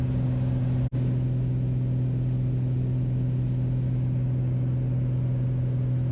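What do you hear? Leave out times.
The engine and propeller of a single-engine high-wing light aircraft running steadily in flight, heard from inside the cabin as a loud, even drone.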